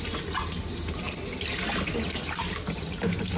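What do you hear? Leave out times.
Tap water running and splashing onto a soaked sea cucumber held in the hands and into a plastic basin below.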